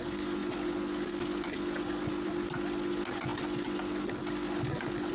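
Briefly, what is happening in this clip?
Light clicks and taps of steel tweezers and fingertips working on the exposed top-plate mechanism of a Canon A-1 film camera, over a steady low hum.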